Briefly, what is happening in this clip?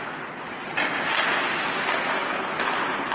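Ice hockey play close to the rink boards: repeated thuds and slams of pucks and bodies against the boards, over a continuous scrape of skates on the ice, with players' voices calling out now and then.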